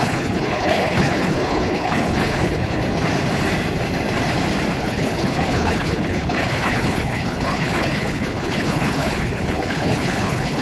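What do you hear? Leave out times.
CSX coal train's black hopper cars rolling past: a steady rumble of steel wheels on rail with a regular clickety-clack.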